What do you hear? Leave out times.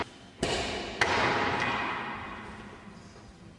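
Wooden boards cracking under karate kicks and strikes in tameshiwari board breaking.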